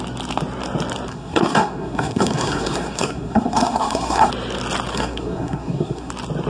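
Plastic bags and wrapping crinkling as packed aquarium parts are handled and pulled from a cardboard box, in irregular rustles with the loudest bursts about one and a half seconds in and again around three and a half to four and a half seconds in.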